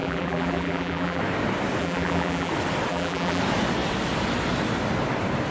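Steady rush of water, an even noise with no distinct splashes or tones.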